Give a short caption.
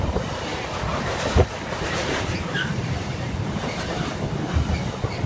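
Freightliner Class 66 diesel locomotive 66416 passing close by.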